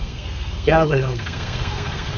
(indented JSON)
{
  "title": "Swarg Ashram, Rishikesh, Uttarakhand, Inde - Rishikesh - Lépreux",
  "date": "2008-06-18 19:15:00",
  "latitude": "30.12",
  "longitude": "78.31",
  "altitude": "339",
  "timezone": "Asia/Kolkata"
}